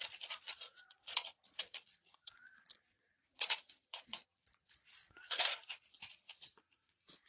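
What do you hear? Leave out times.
Irregular crackling and clicking from a firewood fire burning under a clay cooking pot, with a few louder clusters of crackles and clatters.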